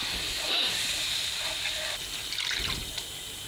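Water hitting a hot pan of fried masala sizzles loudly, then cuts off sharply just after the start. A softer sizzle follows as a wooden spatula stirs the thinning gravy, scraping the pan a few times.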